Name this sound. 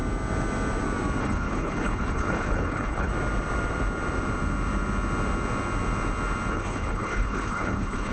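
model airplane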